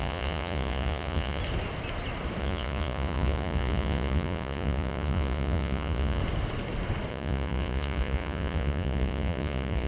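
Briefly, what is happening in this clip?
Steady rumble of tyres rolling fast over a gravel path, with wind buffeting the microphone.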